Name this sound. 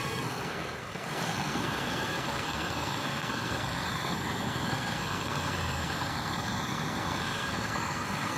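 gas torch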